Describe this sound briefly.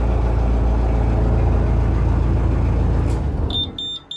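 Narrowboat diesel engine running.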